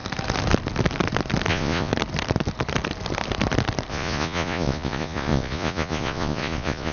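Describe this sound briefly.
Heavy rain falling hard, with countless drops ticking sharply on a nearby surface close to the microphone, over a dense steady hiss of rain.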